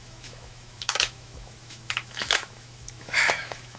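A small plastic water bottle crinkling and crackling in the hand as someone drinks from it, in three short bursts, over a steady low hum.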